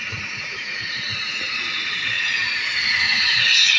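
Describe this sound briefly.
Piko HO-scale Stadler GTW model train running along the track.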